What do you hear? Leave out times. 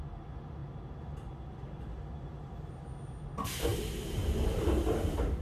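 Hokuso 7300-series commuter train standing at a station.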